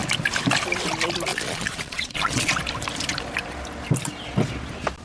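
Hands swishing and rubbing cut vegetables in water in a stainless steel bowl: irregular splashing and sloshing, with small clicks and a few louder thuds.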